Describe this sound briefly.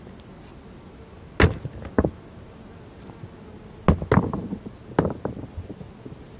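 Stones knocking against one another as rocks are picked up and set onto a dry-stone wall.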